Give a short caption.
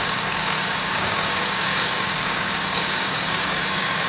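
Diesel engines of a Caterpillar 352 excavator and a Bell B30E articulated dump truck running steadily, with a constant hum.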